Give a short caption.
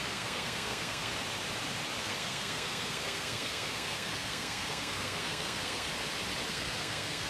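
Waterfall pouring over a rock ledge into a plunge pool: a steady, full rush of falling water.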